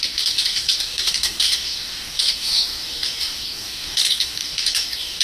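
Typing on a computer keyboard: a quick run of keystrokes, a few scattered ones in the middle, then another quick run near the end.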